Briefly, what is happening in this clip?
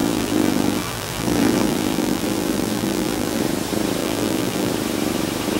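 Kitten purring loudly and steadily, close up.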